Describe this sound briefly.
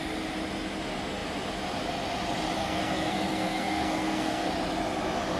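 Semi-automatic squeegee sharpener running: its grinding-wheel motor and dust-extraction suction give a steady whirring hiss over a steady hum as the grinding head travels along the polyurethane squeegee blade.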